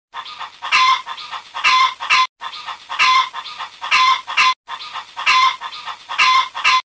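Rooster calling: a sequence of loud calls about two seconds long, heard three times over in an identical pattern with short breaks between.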